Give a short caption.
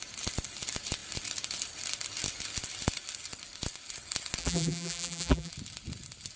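Stick (MMA) welding arc running a bead on steel plate: a steady crackling hiss with scattered sharp pops.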